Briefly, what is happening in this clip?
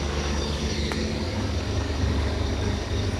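A steady low mechanical hum that does not change for the whole time, with a few faint knocks.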